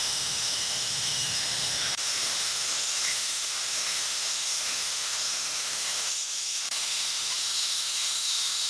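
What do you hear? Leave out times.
Handheld water-fed marble cutter with a diamond blade cutting through a granite slab: a steady hissing grind of blade on wet stone.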